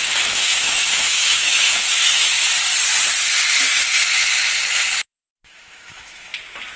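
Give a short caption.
Grated radish sizzling loudly in hot sesame oil in a kadai, a steady hiss.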